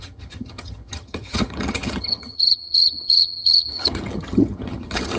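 Plastic mailer bag crinkling and tearing faintly as it is pulled open by hand. About two seconds in, a high, thin chirping tone pulses about three times a second for nearly two seconds.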